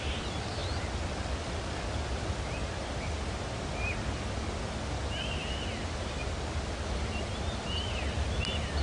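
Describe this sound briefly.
Outdoor ambience.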